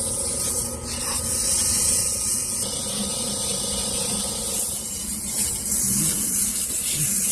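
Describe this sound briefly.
Hand-held sandpaper rubbing on a spalted oak and turquoise cup spinning on a wood lathe.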